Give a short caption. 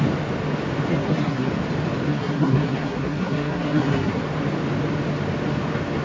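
New York City subway car running on the track, heard from inside the car as it pulls out of a station: a steady rumble of wheels on rail, with a few faint clicks.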